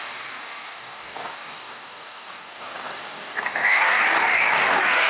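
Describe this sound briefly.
A motorcycle under way, its engine faint beneath the microphone.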